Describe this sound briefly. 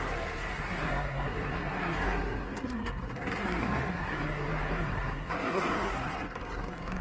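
Tractor engine running, its speed rising and falling several times as it works.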